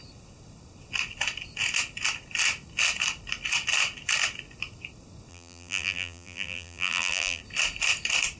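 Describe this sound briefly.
Plastic Meilong 3x3 speedcube being turned fast during a timed solve.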